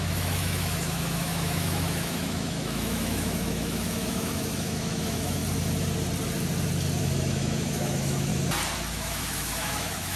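Water hissing from a hand-held hose spray nozzle onto a truck's cab, over a steady low hum. The sound shifts abruptly about three-quarters of the way through.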